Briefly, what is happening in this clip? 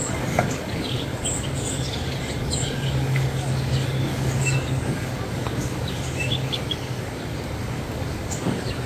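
Birds chirping and calling in short, scattered notes over a steady outdoor hiss.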